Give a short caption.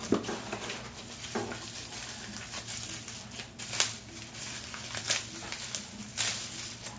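Plastic packaging crinkling and rustling as an item is unwrapped by hand.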